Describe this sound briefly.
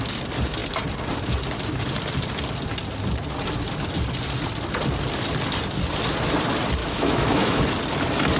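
Rain pattering on a moving car's windshield over a steady low road and wind rumble inside the cabin, with scattered sharp taps of heavier drops.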